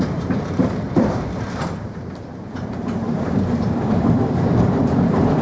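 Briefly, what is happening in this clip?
Cabin of an old four-wheel tram running along the track: steady running noise with wheels clattering over the rails.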